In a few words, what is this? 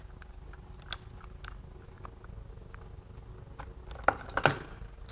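power drill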